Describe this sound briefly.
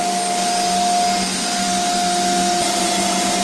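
Handheld wood router running, plunging into and cutting a circular groove in a wooden disc, with a steady high tone over the hiss of the cut.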